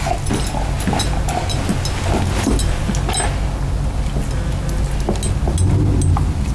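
A puppy chewing and mouthing a rubber Kong toy: scattered sharp clicks of teeth on rubber and jingling collar tags, with one stronger knock about two seconds in, the clicks thinning out in the second half.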